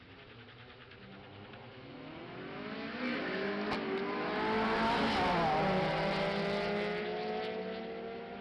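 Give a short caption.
Two street-racing cars accelerating hard from a standing start.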